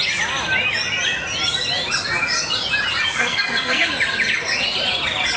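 Caged white-rumped shamas singing hard, several at once: a dense, unbroken tangle of loud whistles, rapid trills and harsh notes.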